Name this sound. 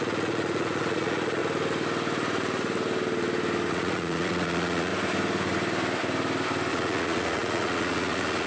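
motorcycle engine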